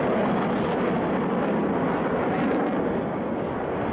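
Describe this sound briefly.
Jet noise from the Black Eagles' KAI T-50B jets, each powered by a single F404 turbofan, flying overhead during a display.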